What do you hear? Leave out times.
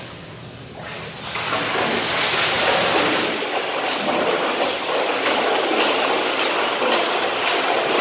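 A swimmer's strokes and kicks splashing in a pool lane.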